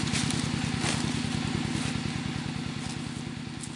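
A small engine running steadily at idle, a low, fast, even chugging that fades out over the second half.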